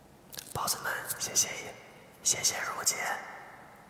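A man's voice whispering two short phrases, about a second apart, with strong hissing sibilants.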